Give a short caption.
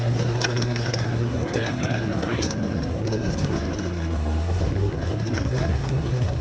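Race car engine heard from inside the cabin, pulling away through the gears.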